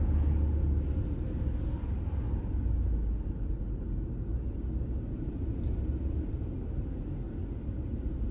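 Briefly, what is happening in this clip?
Steady low rumble of a car's road and tyre noise, heard from inside the moving car.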